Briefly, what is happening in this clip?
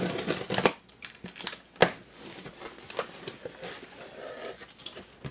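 Utility knife slitting packing tape on a cardboard shipping box, with scraping, tape tearing and the cardboard flaps being pulled open. It comes in three longer noisy bursts, with sharp clicks and knocks of handling between.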